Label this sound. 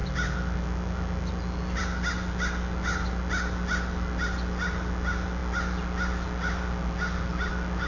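crow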